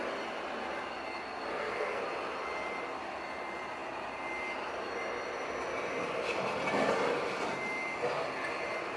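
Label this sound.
reversing alarm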